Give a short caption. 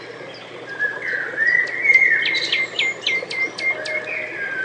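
Songbirds singing: a continuous run of chirps, warbling glides and quick trills with no real break.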